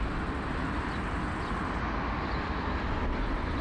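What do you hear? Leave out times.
Jet engines of a taxiing Airbus A340-300.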